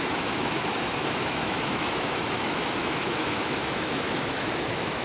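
Small waterfall on a mountain creek, white water pouring over rocks into a pool, with a steady rushing sound.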